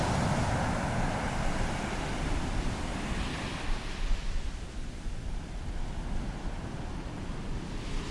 Hualien City, Taiwan - Sound of the waves
Sound of the waves, Zoom H4n+ Rode NT4